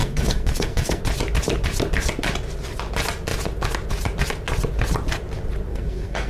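A deck of tarot cards being shuffled by hand: a quick, dense run of soft card clicks that thins to a few scattered ticks near the end.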